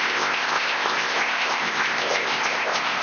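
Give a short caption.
Audience applauding: many hands clapping at once into a steady, dense patter.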